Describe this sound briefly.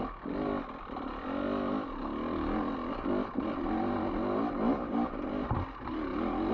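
Enduro dirt bike engine revving up and down again and again under load on a steep rocky climb, blipped and held as the rider works the throttle. Knocks and clatter from the bike bouncing over rock run through it.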